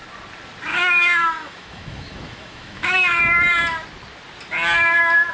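Three drawn-out animal calls, each under a second long and about two seconds apart, with quieter background noise between them.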